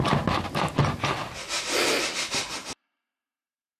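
Handling noise right after the final guitar chord: a quick run of knocks and rubbing, the loudest knock about a second in. The sound cuts off suddenly about three seconds in.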